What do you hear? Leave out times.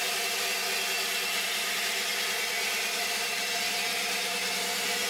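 The truck's 5.3-litre LS V8 running steadily on the move.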